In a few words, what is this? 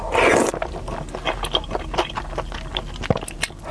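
slurping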